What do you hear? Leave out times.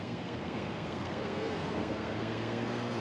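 Steady noise of road traffic on a busy street.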